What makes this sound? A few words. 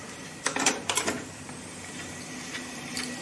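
tape recorder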